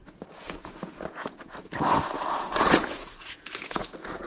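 Fixed-blade knife slitting open a flat cardboard box, with the blade scraping through cardboard and tape and the cardboard crackling, loudest about two to three seconds in, among small clicks and knocks of the box being handled.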